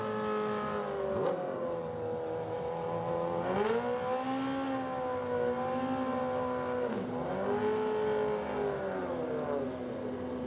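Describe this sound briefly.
Suzuki Hayabusa's inline-four engine revved hard during a burnout.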